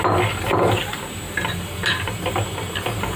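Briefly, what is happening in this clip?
A metal spoon stirring a wet paste of ground spices and a little water in a small ceramic bowl, scraping and clinking irregularly against the bowl's sides and bottom.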